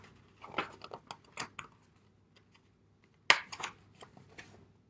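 Paper pages of a picture book being handled and turned: a run of short, crisp crackles and rustles, with the sharpest one about three and a half seconds in.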